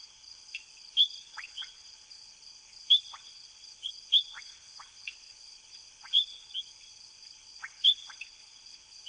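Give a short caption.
Night chorus of frogs and insects: a steady high insect trill underneath.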